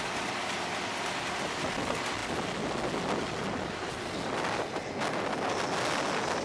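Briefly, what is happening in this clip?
Tractor-drawn potato harvester running at work close by, a loud steady machinery din with wind buffeting the microphone.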